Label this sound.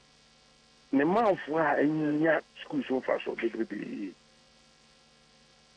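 speech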